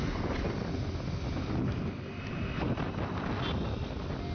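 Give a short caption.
Wind buffeting the microphone over the steady running of a Honda CBR250R's single-cylinder engine and tyre noise while riding at highway speed.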